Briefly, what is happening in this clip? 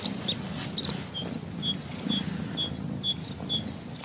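Domestic cats making a low, continuous rumble in the throat while being fed by hand.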